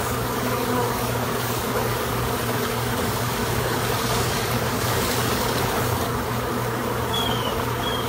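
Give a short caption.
A large mass of honey bees from a feral colony, opened up for a comb cutout, humming steadily.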